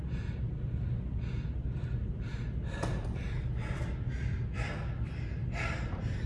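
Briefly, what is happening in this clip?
A man breathing hard.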